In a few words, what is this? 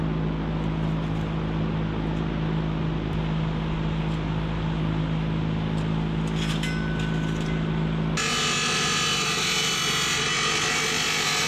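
chop saw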